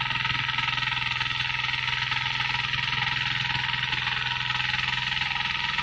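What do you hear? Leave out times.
Single-cylinder diesel engine of a walk-behind two-wheel hand tractor running steadily, a low even chugging, with a steady high hiss over it.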